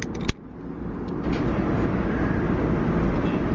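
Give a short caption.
Steady low rumble of an airliner cabin in flight: engine and airflow noise.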